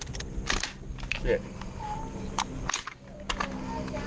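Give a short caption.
Rifle fired single shot after single shot at long-range steel targets.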